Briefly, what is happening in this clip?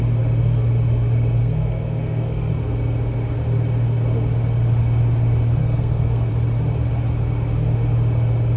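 Scania L94UA articulated bus in motion, heard from inside the passenger cabin: a steady low engine drone with road noise.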